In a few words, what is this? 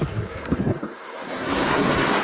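ocean waves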